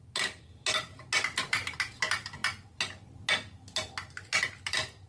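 A spoon stirring thick spiced yogurt in a glass dish, clicking and scraping against the dish about twice a second.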